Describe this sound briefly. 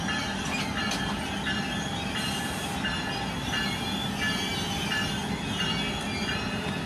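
NJ Transit Bombardier ALP-45DP locomotive No. 4510 and its push-pull coaches passing close.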